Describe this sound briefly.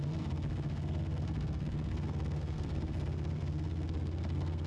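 Dirt bike engine revving hard and backing off again and again, its pitch rising and falling as the bike jumps and rides through the ruts of a motocross track.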